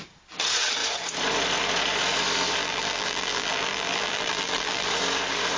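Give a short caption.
Belt-driven grinding wheel on an old electric motor switched on and running with a steady hum, with a hissing rasp as a small metal tool tip is held against the spinning wheel.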